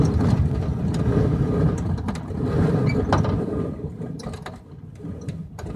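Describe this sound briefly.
Strong wind gusting against a fiberglass Casita travel trailer, heard from inside: a rushing noise that swells and eases in waves.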